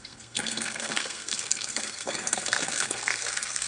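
Water poured from a glass measuring cup into the narrow neck of a plastic spray bottle, a steady splashing fill that starts about half a second in.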